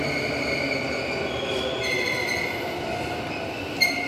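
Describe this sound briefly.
A Tokyu 5050 series electric commuter train arriving and braking into the platform.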